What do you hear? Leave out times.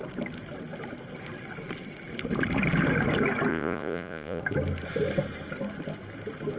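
Scuba diver's exhaled bubbles from the regulator, heard underwater.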